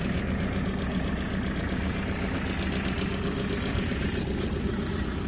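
JCB 526-56 Loadall telehandler's diesel engine idling steadily.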